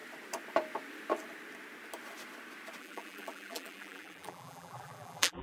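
Screwdriver prying a plastic ball cage out of a large steel ball bearing: irregular light clicks and taps of the tip against the cage and races, with one louder click near the end.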